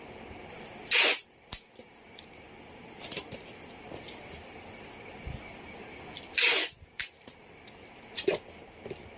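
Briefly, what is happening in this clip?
Parcel being packed by hand: cardboard and paper rustling with scattered light taps and clicks.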